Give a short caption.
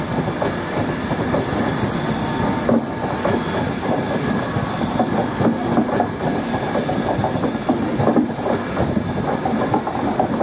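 LNER InterCity 225 train, Mark 4 coaches led by driving van trailer 82222 with Class 91 electric locomotive 91119 at the rear, running slowly through the platform: wheels clacking over the rail joints with steady rumbling.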